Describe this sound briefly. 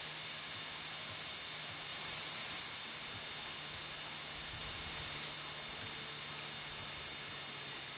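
Steady hiss and hum of an old camcorder's recording, with no distinct event.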